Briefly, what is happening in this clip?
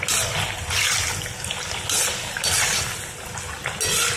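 Gram-flour and coriander vadi pieces deep-frying in hot oil in an iron kadhai, sizzling steadily. A slotted metal spoon scrapes and clinks against the iron pan again and again as the pieces are turned.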